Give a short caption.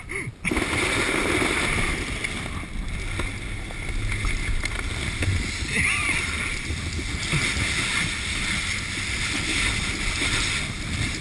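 Plastic sledge being towed over snow, with a steady rushing hiss of the sledge and wind.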